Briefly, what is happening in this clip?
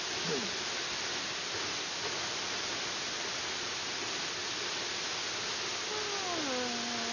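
Waterfall: a steady, even rush of falling water that holds unchanged throughout.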